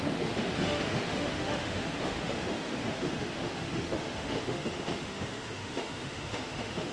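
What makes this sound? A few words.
passing train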